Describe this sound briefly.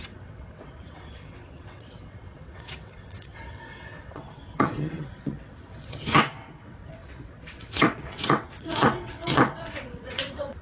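Cleaver chopping shallots on a wooden cutting board: sharp, irregular knocks of the blade hitting the board, some in quick runs of two to four with short pauses between.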